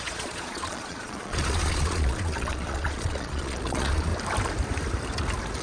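Wind buffeting the microphone, with a low rumble that strengthens about one and a half seconds in, over lake water lapping.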